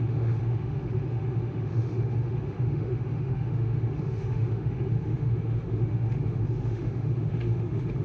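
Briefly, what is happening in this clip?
Electric kettle heating water near the boil, with a steady low rumble.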